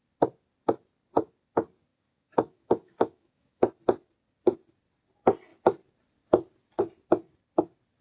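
Stylus tapping on a tablet screen during handwriting: a string of short, sharp, irregular taps, about two a second.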